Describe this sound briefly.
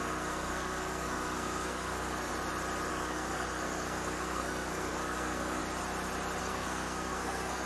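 Generac LP5500 propane generator's engine running steadily.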